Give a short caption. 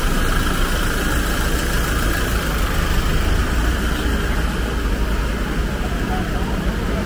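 Busy city street.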